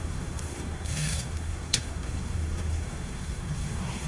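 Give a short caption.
Pine-twig fire burning in a small wood-gas (TLUD) camp stove, faintly crackling.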